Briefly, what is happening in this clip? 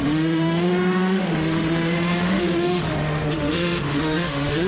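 Yamaha dirt bike engine running under throttle as the bike is ridden over a dirt track. Its pitch rises and falls with throttle and gear changes.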